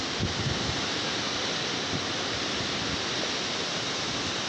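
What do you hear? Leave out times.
Wind on a phone microphone: a steady rushing noise.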